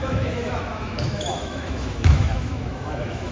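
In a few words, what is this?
basketball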